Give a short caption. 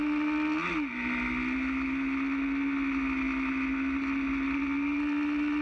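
160 cc pit bike's single-cylinder four-stroke engine running under load while ridden. The pitch mostly holds steady.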